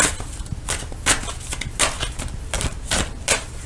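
A deck of tarot cards being shuffled by hand, in a run of sharp, uneven card flicks about two a second.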